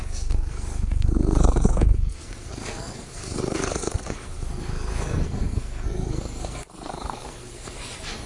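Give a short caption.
Domestic cat purring close to the microphone: a continuous low rumble that swells and eases with each breath.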